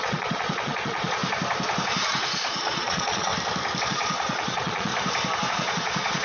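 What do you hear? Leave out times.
Dongfeng diesel engine running steadily with a fast, even beat, powering a band saw whose blade is ripping a log lengthwise.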